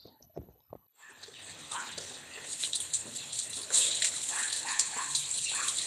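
Water from a garden hose running into the plastic jug of a poultry drinker. It starts about a second in and grows louder as the jug fills, with small splashes. Before it come a few sharp taps of Muscovy ducklings pecking on gravel.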